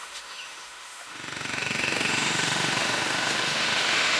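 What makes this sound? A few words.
vehicle engine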